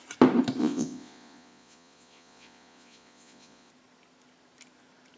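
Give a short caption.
Small screws being driven into a die-cast metal model part with a precision screwdriver: faint ticks and scrapes of the driver.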